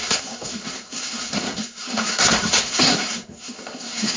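Hands rummaging inside a cardboard shipping box: irregular rustling and scraping of cardboard and packing material, loudest a little past the middle.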